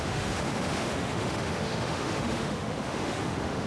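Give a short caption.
Ocean surf breaking on a sandy beach, the waves rushing in and washing out.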